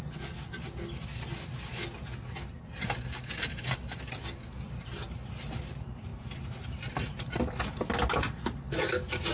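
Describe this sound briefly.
Metal suspension parts knocking, clicking and scraping as a 2013 Subaru WRX's front strut assembly, with its coil spring, is handled and worked into the steering knuckle. The knocks are scattered.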